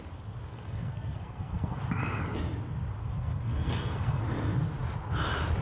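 Wind buffeting the microphone: a rough low rumble that grows louder over the first second or two, with two brief higher hisses of gusts.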